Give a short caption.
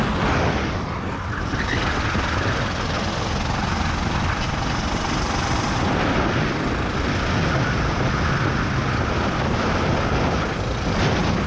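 Racing go-kart engine running hard under load, heard onboard with heavy wind and rushing noise over the microphone.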